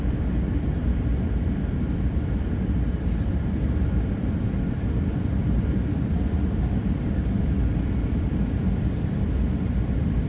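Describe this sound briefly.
Steady low cabin drone inside a Boeing 737-800 airliner on its descent to landing, from its engines and the air rushing past the fuselage.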